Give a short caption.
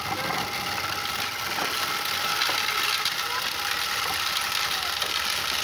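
Motor-driven homemade wooden corn sheller running steadily with a constant whine. Its sound swells a few times as maize cobs are fed through and stripped of their kernels.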